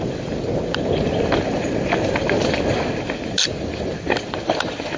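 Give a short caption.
Mountain bike ridden along a wooded dirt singletrack.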